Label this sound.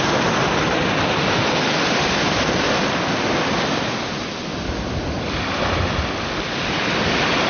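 ocean waves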